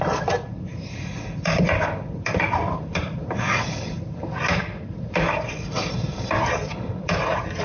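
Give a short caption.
Kitchen utensil scraping and knocking against a bowl in irregular strokes.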